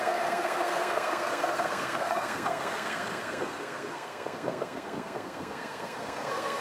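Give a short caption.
JR electric commuter trains running through a station cutting, wheels rumbling on the rails.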